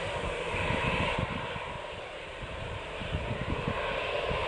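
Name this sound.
jet engine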